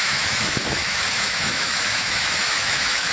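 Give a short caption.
Waterfall rushing steadily: a constant hiss of falling water that holds the same level throughout.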